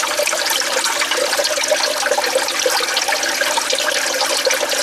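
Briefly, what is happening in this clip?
Water swirling and splashing in a Blue Bowl gold concentrator, fed by a small submersible bilge pump.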